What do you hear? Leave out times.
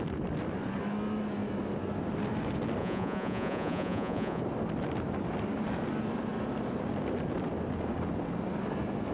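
Snowmobile engine running at a cruise of about 30 mph, its pitch wavering gently up and down with the throttle, with wind rushing over the microphone.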